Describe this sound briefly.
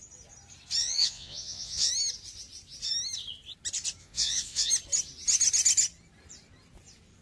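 Olive-backed sunbird singing: sharp, high chirps and quick trilled runs that come in bursts separated by short pauses.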